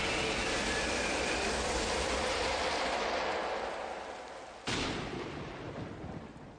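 Thunder: a loud clap that rolls and slowly fades over about five seconds, then a second sharp crack a little after four and a half seconds in that fades again.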